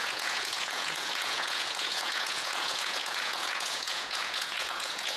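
Crowd applauding steadily, many hands clapping together.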